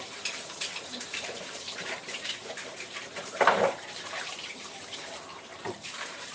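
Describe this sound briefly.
Dishes and cutlery clinking and clattering as they are washed at a kitchen sink.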